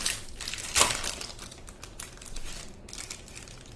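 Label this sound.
card pack wrapper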